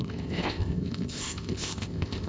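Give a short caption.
A hooked black drum splashing at the surface beside a kayak as it is reeled in: a few soft splashes and ticks over a steady low hum.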